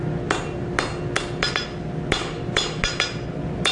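A blacksmith's hand hammer striking a red-hot bar on an anvil, about ten ringing blows in an uneven rhythm, some in quick pairs, after a short pause near the start. The bar is being drawn down between its shoulders at the edge of the anvil.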